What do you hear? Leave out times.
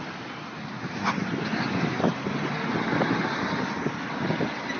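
Road traffic going by: articulated lorries and cars passing close, with engine and tyre noise.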